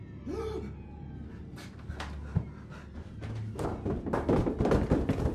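A short rising-and-falling cry about half a second in, then a growing flurry of thumps and bangs, thickest and loudest in the last two seconds.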